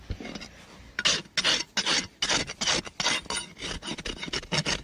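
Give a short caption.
Farrier's hoof rasp filing a horse's hoof.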